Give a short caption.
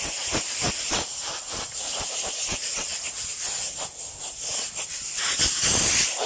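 Compressed-air blow gun hissing in short, stop-start blasts as it blows dust out of a large cylindrical paper air filter element.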